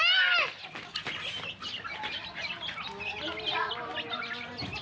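Flock of native chickens with chicks: one loud call that rises and falls in pitch just after the start, then a steady chatter of soft clucks and chick peeps.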